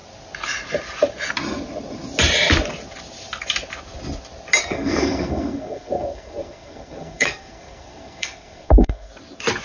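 Handling noise from a Milwaukee M18 FUEL cordless circular saw that is switched off: scattered clicks of its plastic and metal parts and cardboard rustling, with one heavy thump near the end, the loudest sound.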